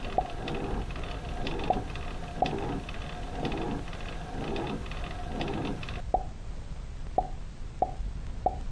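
A string of short, hollow plops, each dipping slightly in pitch, coming at irregular intervals and more often near the end. Until about six seconds in they sit over a soft layered hum with a higher hiss, which then cuts off.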